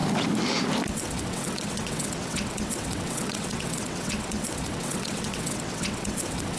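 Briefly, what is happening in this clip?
Wood fire burning in a hollowed pine log, with scattered sharp crackles and pops.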